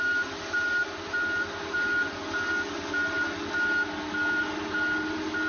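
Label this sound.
backup alarm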